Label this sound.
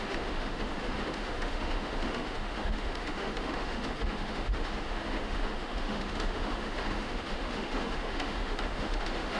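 rain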